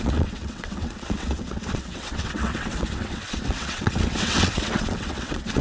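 Mountain bike riding over packed snow: tyres crunching with a stream of irregular knocks and rattles from the bike, over a low rumble, with wind hissing on the microphone at the start and again about four seconds in.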